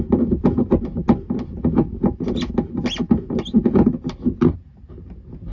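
Screws of a kayak paddle holder being tightened down through the kayak's plastic deck, heard from inside the hull: a quick, irregular run of clicks and creaks that stops about four and a half seconds in.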